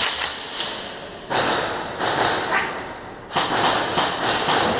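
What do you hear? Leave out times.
Airsoft guns firing: rapid, uneven volleys of sharp clacks.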